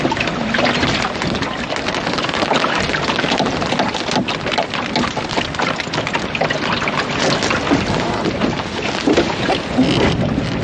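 Water splashing and slapping against the hull of a small wooden sailing dinghy under way, a steady wash broken by sharp slaps and knocks, loudest about three and a half to five seconds in.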